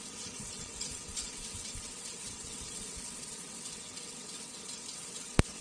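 Steaks searing in a hot pan of butter and bacon fat, sizzling steadily. Near the end come two sharp clicks about a quarter second apart, the first one loud.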